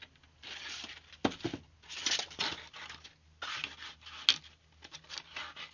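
Paper-backed aluminium oxide sandpaper strip rustling and scraping in several bursts as it is slid along a cutting mat and a steel rule is moved across it, with a couple of sharp knocks.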